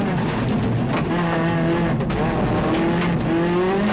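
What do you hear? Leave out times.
VW Golf rally car engine heard from inside the cabin, held at steady revs.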